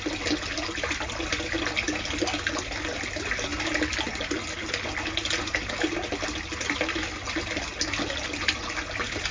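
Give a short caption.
Water running steadily and splashing into an 800-litre plastic koi tub, a continuous wash of small splashes and trickles.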